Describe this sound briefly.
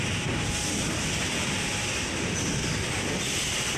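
Assembly-line noise in a power-tool factory: a steady hiss and hum of machinery, with occasional clicks and clatter of parts being handled.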